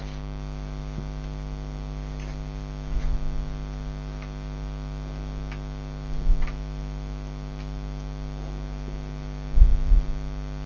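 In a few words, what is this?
book pages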